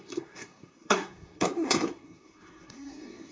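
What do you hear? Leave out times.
Spatula stirring chicken in a metal pan, clinking and scraping against the pan in irregular knocks, over a steady sizzle of frying.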